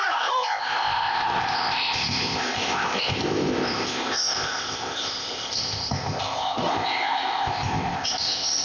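Basketball game in an echoing sports hall: the ball bouncing on the wooden court amid running footsteps and short high squeaks of sneakers on the floor.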